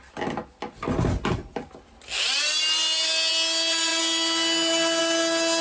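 Clatter of the tool and a plastic pipe fitting being handled. About two seconds in, a DeWalt oscillating multi-tool is switched on: its motor spins up quickly and then runs with a steady whine.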